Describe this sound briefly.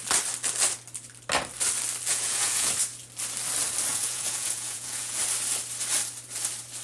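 Clear plastic packaging crinkling and rustling as a bag of flocked clothes hangers is opened and handled.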